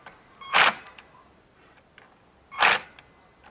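A 20-volt cordless drill run in two short bursts, about a second and a half and two and a half seconds in, driving the clutch spring bolts into a motorcycle clutch pressure plate.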